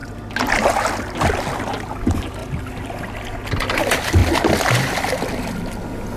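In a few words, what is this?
splashing water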